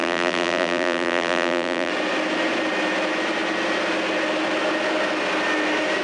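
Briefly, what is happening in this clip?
Menck M260 cable-operated crawler excavator working: its diesel engine and drive run steadily under load.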